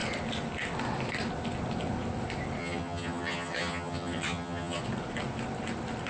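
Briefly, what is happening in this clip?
Toy poodle chewing and crunching its food: faint, scattered sharp crunches at irregular intervals.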